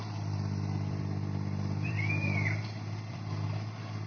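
Amphibious mini excavator's diesel engine running steadily as the machine works. A brief high squeal rises and falls about two seconds in.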